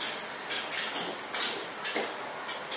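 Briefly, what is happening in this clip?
Metal spatula scraping and clacking irregularly against a steel wok as noodles are stir-fried.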